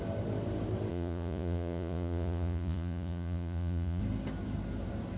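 Propeller aircraft engine running steadily while the plane taxis, heard from inside the cabin: a low, even drone with a hum underneath and a couple of faint ticks partway through.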